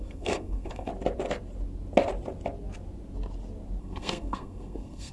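A person chewing dry, crunchy clay: a string of short crackling crunches at irregular intervals, the sharpest a little after two seconds in.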